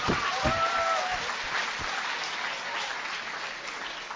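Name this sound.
audience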